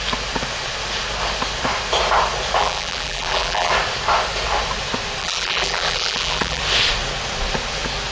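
Dough frying in hot vegetable oil: a steady low hiss with irregular crackles and pops, and a cluster of louder pops about five to six seconds in.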